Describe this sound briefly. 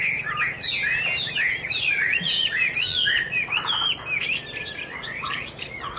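Sparrows chirping, many short calls overlapping in a dense, continuous chatter.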